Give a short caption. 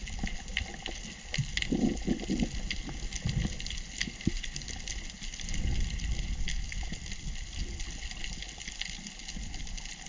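Underwater ambience: a low, uneven rumble of moving water with many faint scattered clicks and crackles throughout.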